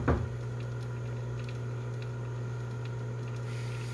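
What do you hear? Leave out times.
Cassette door and mechanism of a JVC KD-V44 stereo cassette deck being handled by hand: sharp clicks and clunks as the door and cassette are worked and the door is shut.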